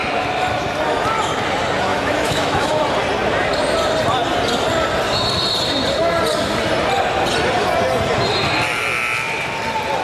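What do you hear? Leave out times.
Live basketball game sound on a hardwood gym court: the ball dribbling, sneakers squeaking in short high chirps, and players, coaches and spectators talking and calling out throughout.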